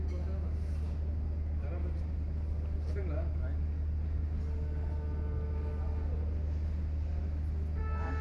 India, Karnataka, Bangalore, railway station, train